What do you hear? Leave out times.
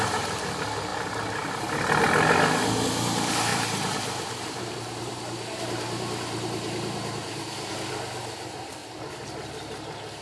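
A boat engine running steadily, with people's voices in the background.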